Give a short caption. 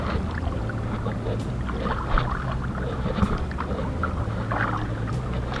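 Boat on the water: a low, steady motor hum with irregular splashing and scattered knocks.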